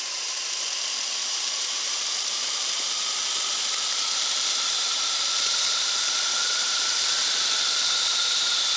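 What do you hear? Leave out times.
Flexwing microlight trike in flight, heard from on board: the engine and propeller whine under a steady rush of wind.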